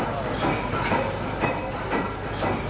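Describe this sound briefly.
1914 Snow gas compression engine, with two double-acting pistons and four combustion chambers, running just after being started on compressed air.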